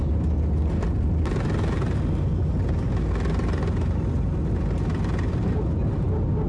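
Loud, steady rumble of jet engines and wheels on the runway heard inside an Airbus A320's cabin around takeoff. About one and a half seconds in, a rushing hiss joins the rumble and stays.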